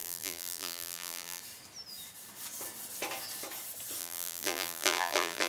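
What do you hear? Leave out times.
Scotch-Brite pad rubbed by hand over a 1977 Camaro Z28 bumper in a run of quick scrubbing strokes, scuffing the surface dull before paint.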